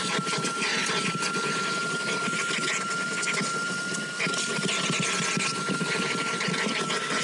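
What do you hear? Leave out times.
Vacuum cleaner running with a steady high whine as its hose nozzle is dragged over car floor carpet, giving a scratchy, irregular sucking and scraping.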